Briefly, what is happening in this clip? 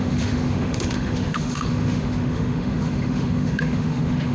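Small metal clicks and clinks as the pin and worn pads are worked out of a Yamaha Aerox 155's rear brake caliper with pliers.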